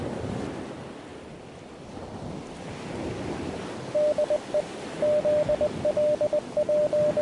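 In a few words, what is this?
surf, Morse code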